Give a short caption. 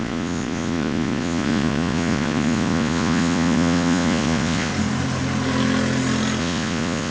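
Outdoor background of a steady low hum.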